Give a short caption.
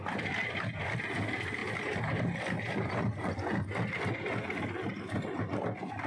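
Rock crusher at work, stone clattering and grinding through it in a dense, continuous rattle of knocks, over the steady running of the machine.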